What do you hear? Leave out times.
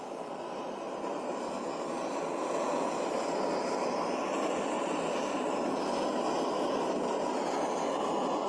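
LPG gas torch and gas burner flames running, a steady rushing noise, firing from above and below onto a plate-covered steel bowl to burn the plastic off tactile switches.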